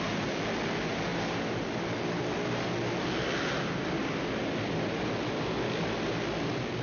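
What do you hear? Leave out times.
Ice speedway motorcycles racing in an indoor arena, their engines running under a steady wash of crowd noise that fills the hall.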